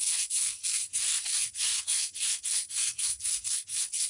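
600-grit sandpaper wrapped around a block, rubbed in short, quick back-and-forth strokes along a hatchet's steel Scandinavian-ground bevel, about four or five strokes a second. This is the honing stage after filing, sanding out the file's scratch marks on the edge.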